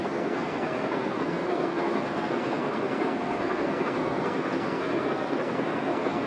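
CTC tea-processing machines running: a steady, dense mechanical clatter with a faint steady hum from the electric motors.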